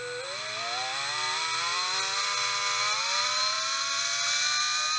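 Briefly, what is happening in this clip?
Surpass Rocket V6 17.5T brushless motor spinning up under test at its factory timing of about 30 degrees.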